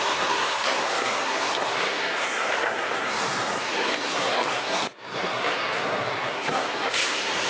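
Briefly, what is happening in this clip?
Skateboard sounds on wooden ramps: wheels rolling and board knocks and landings, echoing.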